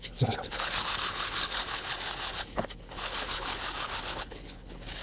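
Sanding block rubbing back and forth over a wooden edge in short strokes, a faint, even scrubbing in two runs with a brief pause near the middle.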